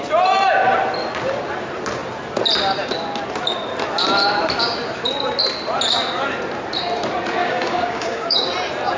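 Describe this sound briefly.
A basketball being dribbled and bounced on a hardwood gym floor, with sneakers squeaking, in a large echoing gym.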